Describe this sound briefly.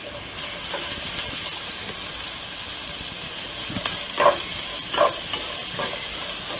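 Shredded cabbage, carrots and beans sizzling in hot oil in a pan while a wooden spatula stirs and tosses them, with sharp knocks of the spatula against the pan.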